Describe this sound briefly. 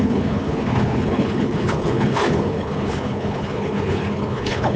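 A steady low mechanical hum with several fixed pitches.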